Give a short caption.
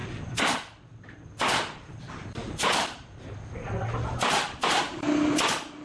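Pneumatic nail gun firing nails into wooden battens.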